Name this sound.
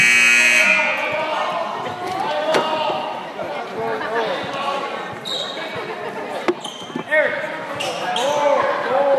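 buzzer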